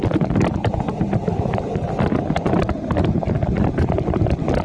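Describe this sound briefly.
Waterfall pouring down right over the camera: a loud, steady rush of falling water, with many drops striking the microphone.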